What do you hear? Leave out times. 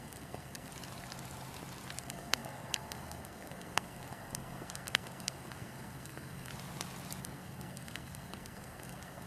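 Wood campfire of burning logs crackling, with a steady hiss and sharp pops and snaps at irregular intervals, a few of them much louder than the rest, over a steady low hum.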